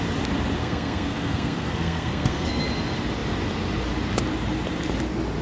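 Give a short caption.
Steady metro station concourse ambience: a low rumble and hiss.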